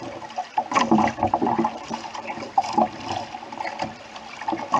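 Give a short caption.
Sea water slapping and splashing against the hull of a Hobie Adventure Island sailing kayak under way, with irregular knocks from the hull and rigging.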